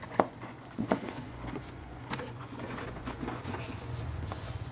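Hands handling unboxing packaging: a black pouch holding a microphone is gripped and lifted inside a cardboard box, giving a few light clicks and taps over faint rustling.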